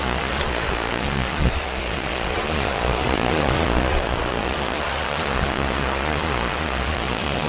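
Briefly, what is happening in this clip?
Ocean surf washing onto a beach in a steady rush, with wind blowing across the microphone.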